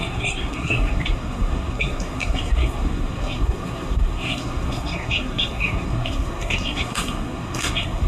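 A small bird chirping over and over in short high notes. A sharp click comes about seven seconds in, with a second one just under a second later.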